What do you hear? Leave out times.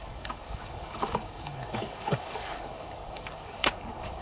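Irregular sharp knocks and scrapes of a hand hoe and a wooden digging stick striking hard, cracked dry mud, about a dozen strokes.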